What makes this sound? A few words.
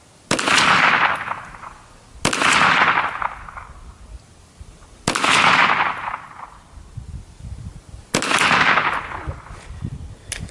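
pistol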